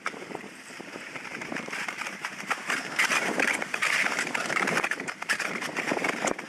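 Tour skate blades scraping and gliding over frosty sea ice, with many sharp clicks and crackles, loudest for a stretch from about two and a half seconds in.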